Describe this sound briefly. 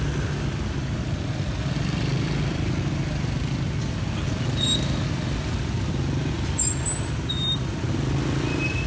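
Steady low rumble of street traffic with motorbike engines running close by, and voices talking faintly in the background now and then.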